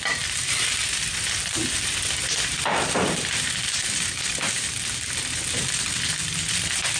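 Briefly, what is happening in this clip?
Cubes of pork fat sizzling steadily in a wok as they render into oil, with scattered spits and pops.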